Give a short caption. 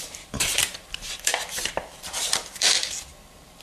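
Plastic packaging and a plastic false-eyelash tray being handled.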